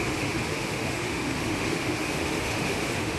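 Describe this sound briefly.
Fast river water rushing and churning over a low ledge in white-water rapids, a loud steady noise that does not let up.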